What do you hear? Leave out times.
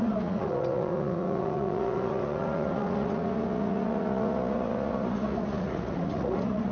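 Peugeot 206 RC's 2.0-litre four-cylinder engine at full load on track, heard from inside the cabin.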